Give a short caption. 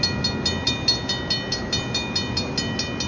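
Railroad crossing warning bell ringing continuously in rapid, even strikes.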